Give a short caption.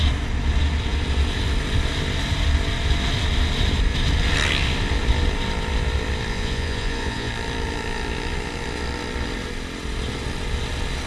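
Honda sport motorcycle's engine running on the move, its pitch rising and falling with the throttle, over a steady low rumble of wind on the microphone. A few sharp clicks break in now and then.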